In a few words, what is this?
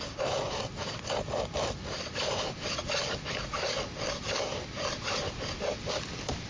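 knife scraping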